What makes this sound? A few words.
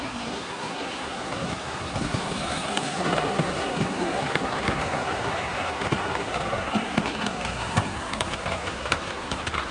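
model train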